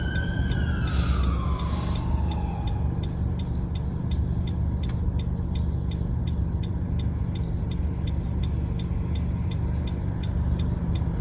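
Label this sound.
siren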